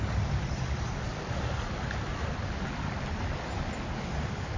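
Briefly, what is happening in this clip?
Steady rush of a flowing creek, with a low rumble of wind on the microphone.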